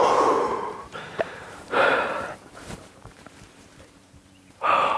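A man breathing hard in three loud, heavy exhales about two seconds apart, the excited release right after shooting a deer.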